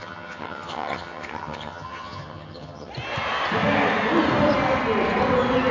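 Basketball game on a hardwood court: sneakers squeak and a ball bounces. About three seconds in, the arena crowd breaks into loud cheering and shouting.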